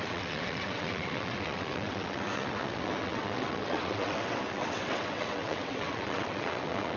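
Double-stack intermodal container train passing close by: a steady, loud rumble of steel wheels rolling on the rails, with a few faint clicks from the cars in the middle.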